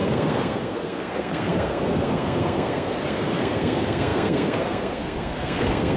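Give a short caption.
Wind noise on the microphone mixed with waves washing against the wharf.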